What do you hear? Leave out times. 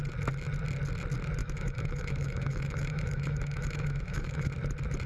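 Steady drone of a motor vehicle's engine at constant cruising speed, with road and wind noise, heard from on board the vehicle.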